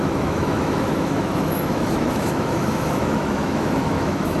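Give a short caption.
Steady machinery drone with a constant low hum and an even hiss, the background noise of a large workshop, with a few faint ticks now and then.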